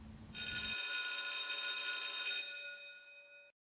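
A bell-like ringing tone of several steady high pitches sounding together. It starts about half a second in, holds for about two seconds, then fades out.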